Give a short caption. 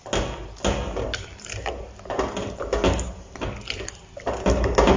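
Silicone spatula stirring and scraping a thick flour-and-margarine batter in a glass bowl, with irregular scrapes and knocks against the glass.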